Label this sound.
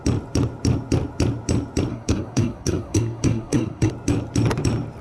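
hammer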